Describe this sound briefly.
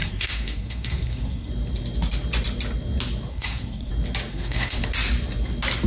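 Irregular sharp clicks, creaks and snaps of thin sheet metal and plastic as an electric toothbrush's motor frame is twisted apart with a hand tool.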